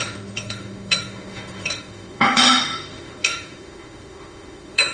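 A metal spoon clinking and scraping against a nonstick frying pan and a glass mixing bowl as cooked shrimp are tipped from the pan into batter. There are about half a dozen sharp clinks and taps, the loudest about two and a half seconds in.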